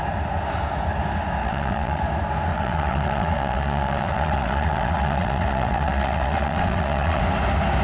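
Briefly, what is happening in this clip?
Lead GE diesel locomotives of a BNSF intermodal freight train (two ES44C4s and a Dash 9-44CW) approaching and passing, their engines running with a steady drone and rumble that grows louder as they come near.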